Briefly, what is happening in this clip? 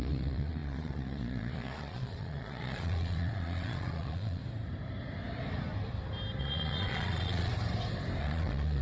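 A stream of motorcycles riding past one after another.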